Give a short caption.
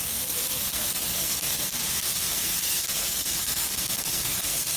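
Whole crab grilling on a grate over an open wood fire: a steady sizzling hiss with scattered sharp crackles and pops.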